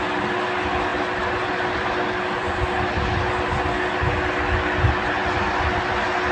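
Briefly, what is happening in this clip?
Steady room noise: an even hiss with a constant low hum, and faint soft irregular thumps.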